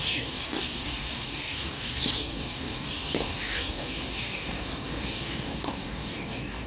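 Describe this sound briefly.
Birds chirping and twittering all through.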